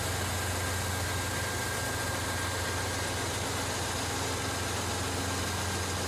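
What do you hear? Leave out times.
Amtrak diesel-electric locomotives, a GE P42DC Genesis and a GE P32-8 unit, running steadily with a deep, even engine drone.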